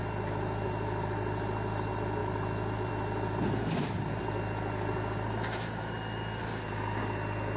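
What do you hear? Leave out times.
Diesel engines of a JCB 3DX backhoe loader and a tractor idling, a steady low hum with a few brief knocks.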